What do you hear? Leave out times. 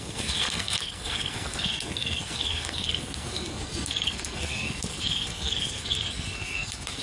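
Wood fire crackling under fish on a bamboo grill rack, with scattered sharp pops, two of them loud.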